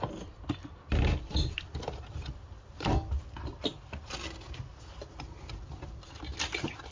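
Latches of a black plastic Glock pistol case snapping open: two sharp clicks about a second and a half to one and a half seconds in, and another knock a second and a half later as the case is opened. Then light handling and rustling of the papers and plastic bags inside, with one more click near the end.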